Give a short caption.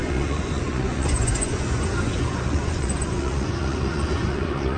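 Steady rumble of a moving car heard from inside: road, engine and wind noise, unchanging throughout.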